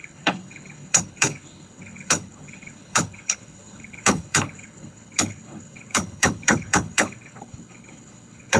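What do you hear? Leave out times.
Insects drone steadily against forest ambience.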